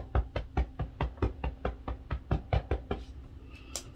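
Fingertips tapping on the body at the under-arm point of an EFT tapping sequence: faint, even taps, about seven a second. They stop a little after three seconds in and start again just at the end.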